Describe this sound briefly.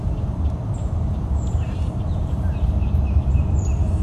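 Outdoor ambience: birds chirping in short high calls.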